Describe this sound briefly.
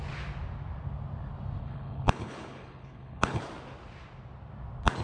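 Gunshots at a shooting range.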